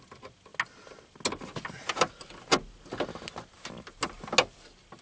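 Hand screwdriver driving a screw into a plastic truck dash panel: a string of irregular clicks and creaks as the screw is turned in.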